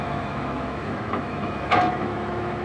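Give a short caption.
Komatsu PC130 hydraulic excavator's diesel engine running under load, its hydraulic whine rising and falling as the boom and bucket dig, swing and dump. Scattered sharp clanks of the bucket and rocks.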